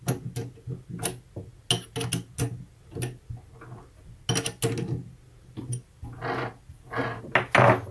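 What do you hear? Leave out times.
Irregular light clicks, ticks and knocks of metal parts and tools being handled on a 7x14 mini lathe.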